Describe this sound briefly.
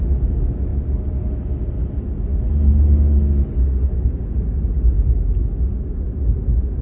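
Cabin noise of a car on the move: a steady low rumble of road and engine.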